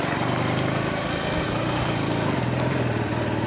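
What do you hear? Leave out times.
Motorcycle engine running under way on a dirt track, heard from the rider's seat.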